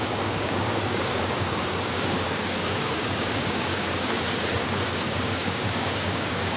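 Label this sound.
stream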